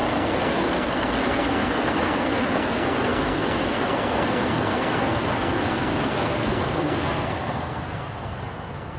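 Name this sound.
freight train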